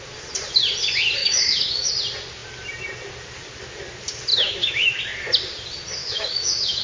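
A songbird sings two phrases of quick, high whistled notes, each note sliding downward. The first phrase comes about half a second in and the second about halfway through, over a faint steady outdoor hiss.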